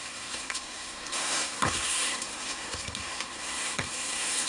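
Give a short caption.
Irregular light knocks, clicks and rustling of hand work on cut hazel sticks.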